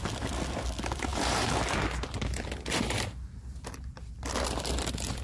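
Plastic bait bag crinkling and rustling as dry pellets are tipped into a mixing bowl, loudest about one and a half seconds in, with a short lull near the middle.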